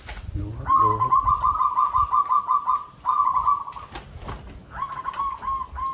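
Zebra dove cooing: a rapid run of many short, clipped notes lasting about two seconds, a brief burst after it, then a shorter phrase of about five notes.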